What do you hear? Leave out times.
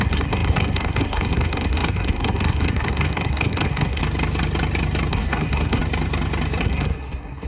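Scania lorry's diesel engine running steadily with the cab tilted, puffing white smoke from one cylinder, which the mechanic takes to be water from a leaking EGR getting into the cylinder.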